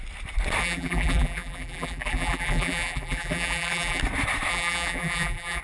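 Muffled movement noise from a GoPro Hero2 in its sealed housing as the wearer moves about: low wind rumble and rustling with scattered sharp knocks and bumps.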